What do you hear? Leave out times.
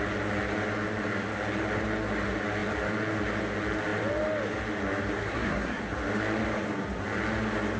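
Motorcycle engines revving hard and steadily as the bikes loop inside a steel mesh globe of death.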